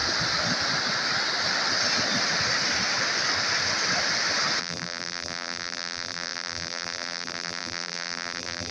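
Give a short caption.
Muddy, swollen river rushing over rocks in rapids: a steady rush of water that grows gradually louder.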